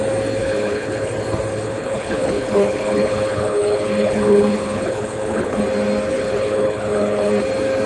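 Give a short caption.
Bagless upright vacuum cleaner running while being pushed over a rug and a hardwood floor: a steady motor whine over airflow noise, its note shifting slightly a few times.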